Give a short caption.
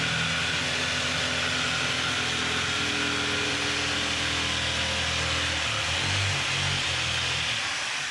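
Electric jigsaw cutting through a sheet of plywood.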